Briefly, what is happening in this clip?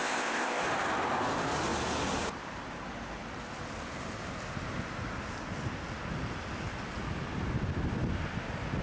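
Street noise dominated by a touring coach's engine as the coach drives through a roundabout.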